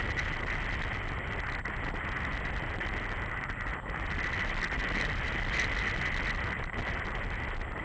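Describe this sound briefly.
Riding noise on a BMW G 650 GS Sertão: wind rushing over the bike-mounted camera's microphone, mixed with the bike's single-cylinder engine running. It goes on steadily the whole time.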